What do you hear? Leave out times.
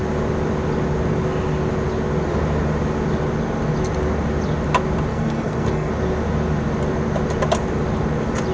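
Restored washing-machine wash motor running on a test hookup with a steady electric hum. A few light clicks come from handling the wiring.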